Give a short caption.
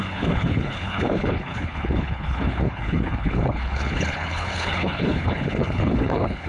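Heavy diesel engines running as a wheel loader works around tipper trucks, the engine note stepping up and down a few times. Wind buffets the microphone in repeated gusts throughout.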